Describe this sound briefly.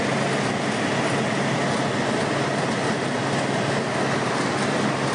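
Helicopter in flight heard from inside the cabin: engine and rotors running with a loud, even drone and a constant low hum.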